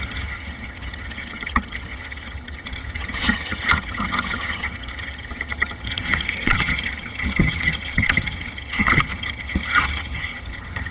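Skis swishing through deep powder snow, with a steady low rumble of wind on the microphone. A few sharp knocks stand out, the loudest about six and a half seconds in.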